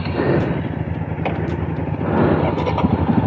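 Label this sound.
motorcycle engine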